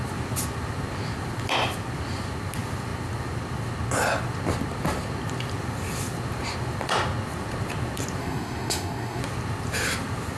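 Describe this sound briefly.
A person signing in sign language, making incidental body sounds.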